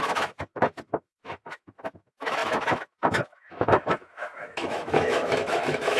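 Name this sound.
hand saw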